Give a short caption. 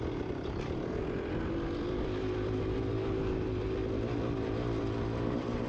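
Beta enduro dirt bike engine running under riding load, its pitch rising and falling repeatedly as the throttle is worked.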